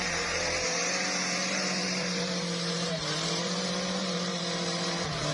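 Mitsubishi T120SS mini pickup's engine held at high revs as the loaded truck pulls through slippery mud, the note staying steady with a brief dip in pitch about three seconds in.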